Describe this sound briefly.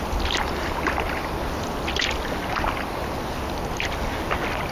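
Kayak paddling on a lake: a paddle dipping, with small irregular splashes and drips of water around the kayak, over a low steady rumble.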